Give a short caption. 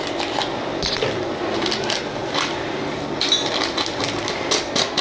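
Kitchen clatter: a slotted metal spatula stirring and knocking in a black iron kadai of boiling water as the masala powder is mixed in.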